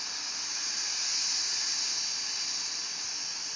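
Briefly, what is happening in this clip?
SkyWest CRJ200's two rear-mounted GE CF34 turbofans whining at low thrust as the jet taxis in.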